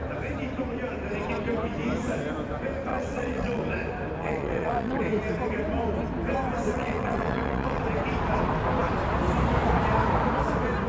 Champs Elysées, Paris - Le Tour/Tour de France 2010, Tour de France, Final Lap, Champs Elysées, Pari
Crowd, commentary, support vehicles, cyclists, on the final lap of the Tour de France 2010, Champs Elysées, Paris.